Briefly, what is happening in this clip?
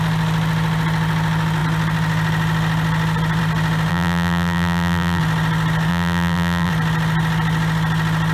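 Diesel engine of a small circular sawmill running steadily.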